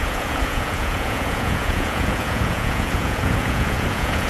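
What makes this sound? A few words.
rain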